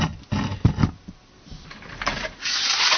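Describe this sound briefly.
Handling noise on a workbench: a few light knocks and clicks.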